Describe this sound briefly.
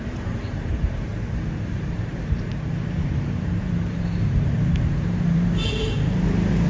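Low background rumble of what sounds like passing road traffic.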